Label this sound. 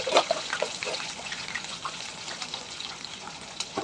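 frying oil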